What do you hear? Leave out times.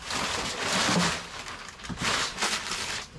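Plastic tarp crinkling and rustling in two long bursts while a red lawn mower is shifted among the clutter.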